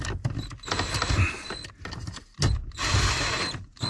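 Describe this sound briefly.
Ratchet wrench on a long socket extension tightening the brake master cylinder's mounting nuts: scattered metallic clicks and knocks.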